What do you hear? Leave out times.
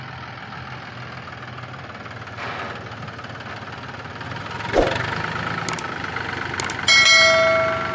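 Swaraj 855 FE tractor's three-cylinder diesel engine working under load, hauling a trolley of soil through deep mud.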